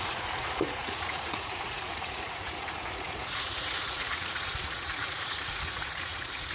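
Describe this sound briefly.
A whole rack of marinated beef ribs sizzling as it deep-fries in hot oil in a large aluminium pot, a dense steady hiss that starts as the rack goes in. The hiss jumps up and down in level a few times.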